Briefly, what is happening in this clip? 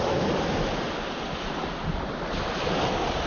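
Ocean surf breaking and washing up the beach, rising and falling in slow swells, with wind buffeting the microphone.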